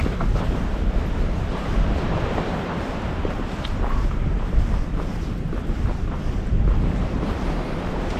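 Strong wind buffeting the microphone, a low rumble that swells and fades unevenly.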